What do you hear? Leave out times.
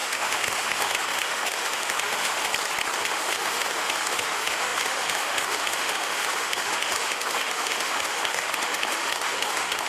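Audience applauding, a dense, steady round of clapping.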